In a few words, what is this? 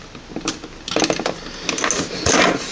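connector tips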